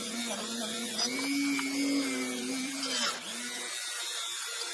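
Flexible-shaft rotary tool running at high speed with a steady whine, its pitch wavering as the small bit is worked along the grooves of a pair of tongue-and-groove pliers to scour out caked dirt. About four seconds in the low part of the hum drops away and a thinner whine carries on.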